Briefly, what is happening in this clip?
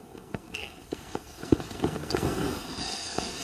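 A plastic-wrapped metal lightsaber hilt being handled.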